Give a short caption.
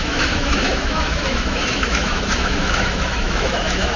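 Busy warehouse store ambience: indistinct chatter of shoppers over a steady low hum.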